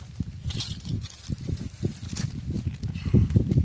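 Green coconut palm leaflets rustling and crackling as they are gripped and worked by hand, over low, irregular bumping noise that grows louder near the end.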